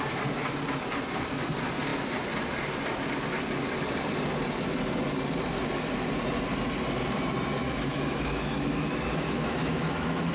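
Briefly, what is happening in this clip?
A train of coupled RegioShuttle diesel railcars running as it draws away along the track. The steady sound of engines and wheels holds.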